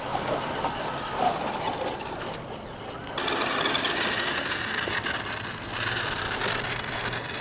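Electric motors and geared drivetrains of 1/10-scale RC trail trucks whirring and whining as they drive over dirt and dry grass, the whine shifting in pitch with the throttle.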